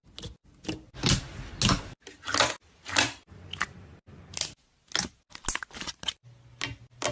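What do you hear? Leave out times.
Hands pressing, squeezing and poking soft slime, giving many short, sharp pops and clicks at an irregular pace, some coming in quick clusters.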